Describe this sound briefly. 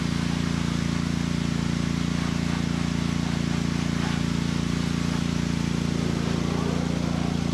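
Pressure washer running steadily: a constant low motor hum under the hiss of the water jet from the wand rinsing down a side-by-side.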